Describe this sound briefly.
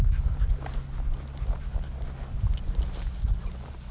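Footsteps of a person walking through tall, dry grass: irregular low thumps from the footfalls and the body-mounted camera, with grass brushing.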